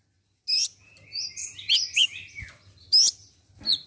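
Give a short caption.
Male kolibri ninja (Van Hasselt's sunbird) singing: fast, high-pitched twittering phrases and rapid trills, broken by short pauses.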